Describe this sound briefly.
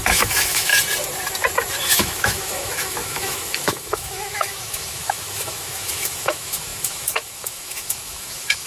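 Jungle chickens clucking and a rooster crowing, among many sharp clicks and taps.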